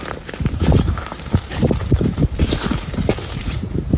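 Footsteps on a stony, pebbly shore: irregular crunches and clacks of stones shifting underfoot, about two steps a second.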